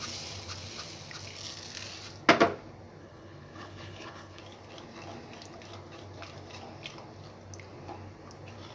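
Granulated sugar pouring from a bowl into simmering milk in a steel kadhai, a soft hiss, then a brief loud knock about two seconds in. After it, a wooden spatula stirs and scrapes faintly in the thickening milk.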